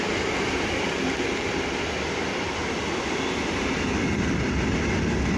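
Container wagons of a freight train rolling past on the rails, a steady rushing noise of wheels on track. A deeper rumble swells about two-thirds of the way through.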